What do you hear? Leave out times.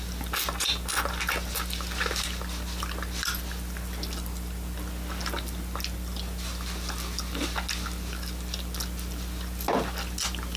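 Close-up eating sounds of chicken wings being bitten and chewed: scattered wet mouth clicks and smacks over a steady low hum.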